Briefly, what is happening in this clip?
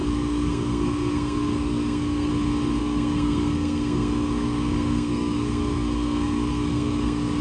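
A steady hum made of a few fixed tones over a low rumble, unchanging throughout.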